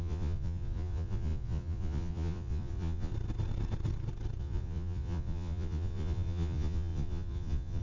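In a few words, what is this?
aircraft engine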